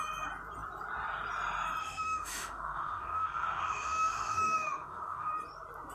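Chickens calling, with a rooster crowing for about a second around three and a half seconds in, over a steady high background hum. There is one sharp click a little before the crow.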